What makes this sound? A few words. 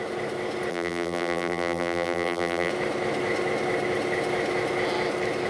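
locomotive engine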